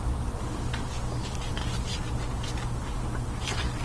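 Pages of a hardcover picture book being handled and turned: soft paper rustles and taps, more of them near the end, over a steady low hum.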